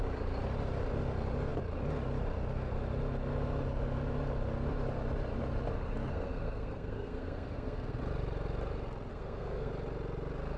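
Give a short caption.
BMW G 310 GS single-cylinder motorcycle engine running under load as the bike climbs a rough dirt mountain track.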